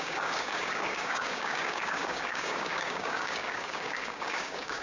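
Audience applauding, a steady clatter of many hands clapping that tapers off near the end.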